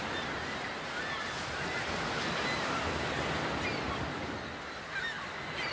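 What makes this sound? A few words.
ocean waves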